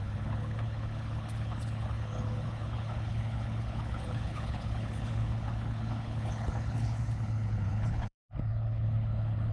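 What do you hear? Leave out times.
Crawler bulldozer's diesel engine running steadily with a deep hum.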